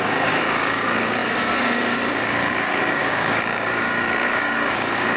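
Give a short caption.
Yamaha ATV engine running steadily under load while the quad drives along a packed snow trail, with a steady high whine over the engine note.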